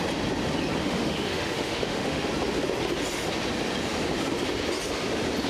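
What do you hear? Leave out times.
Long freight train of rail cars rolling steadily past below, the continuous noise of steel wheels running on the rails.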